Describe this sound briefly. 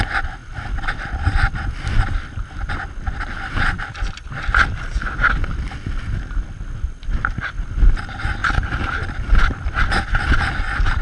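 Walking through snow-covered brush: irregular crunching footsteps and branches scraping and brushing against jacket and fishing rods, close to the body-mounted microphone, over a low rumble of wind and handling noise.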